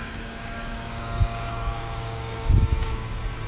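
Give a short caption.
Brushless electric motor and propeller of an RC model plane heard in flight, a steady whine of several tones that slide in pitch as the throttle and distance change.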